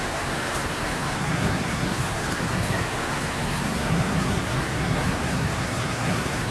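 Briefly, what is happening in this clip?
Steady rain falling, with fine drop ticks throughout.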